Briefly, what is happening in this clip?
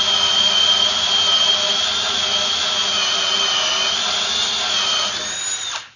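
Handheld power drill turning a 1/2 inch tapered reamer, enlarging a pre-drilled hole in a steel truck frame.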